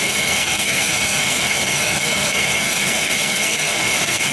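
Vertical band sawmill running, giving a steady hiss with a fixed high whine.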